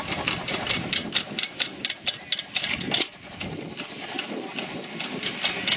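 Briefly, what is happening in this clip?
Antique stationary engines running, a rapid, even train of firing beats and mechanical clatter.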